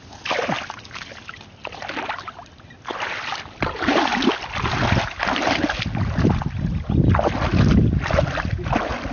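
Shallow muddy water splashing and sloshing in irregular bursts as a person wades through it and churns it with his feet, louder from about three and a half seconds in.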